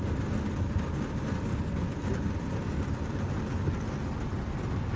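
Steady rain on an electric car's roof and windscreen, heard from inside the cabin as an even, low rumble that holds without change.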